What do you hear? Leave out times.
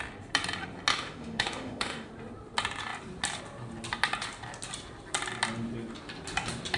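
Oware seeds clicking and rattling into the hollow pits of a wooden oware board as they are sown one by one and scooped up in handfuls, in quick irregular runs of clicks.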